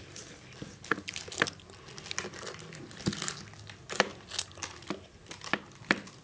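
A plastic chocolate-bar wrapper crinkling as it is bitten and tugged with the teeth, in irregular sharp crackles about twice a second, with mouth noises of biting and chewing banana.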